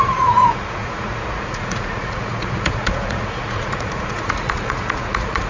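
A short high whine at the very start, about a second long and falling slightly in pitch, then scattered clicks of computer keyboard keys while code is being edited.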